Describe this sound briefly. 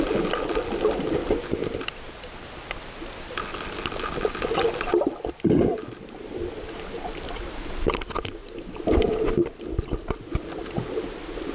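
Muffled underwater sound from a camera held below the surface: water sloshing and gurgling in repeated swells, with a few sharp knocks.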